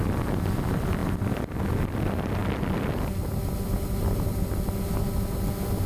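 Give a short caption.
DJI Phantom quadcopter's motors and propellers buzzing in flight, picked up by the camera it carries, with wind rushing over the microphone.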